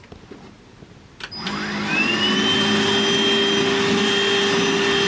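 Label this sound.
vacuum cleaner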